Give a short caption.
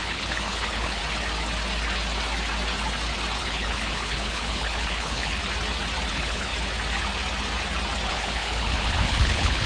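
Steady splash and trickle of running water in a garden pond.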